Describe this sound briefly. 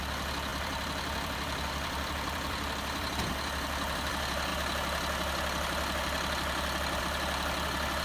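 Diesel engine of a 2005 Freightliner tow truck idling steadily, a low hum.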